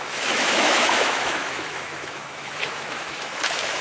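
Small waves washing on the beach: one wash swells about a second in and then settles into a steady low hiss of water, with a couple of faint clicks later on.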